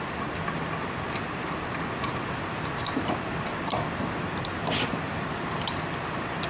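Short metal clicks and clinks from a Honda mower's blade disc and its swing blades being handled and turned by hand, about half a dozen in the second half, the loudest about three and a half seconds in. A steady hiss of rain lies under them.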